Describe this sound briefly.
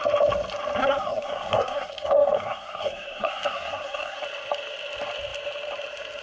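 Underwater sound picked up by a diver's camera: a steady hum with a couple of overtones, broken by irregular knocks and rushes from the diver moving in the water.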